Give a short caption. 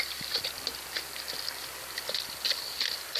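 Saint Bernard eating raw BARF food from a stainless steel bowl.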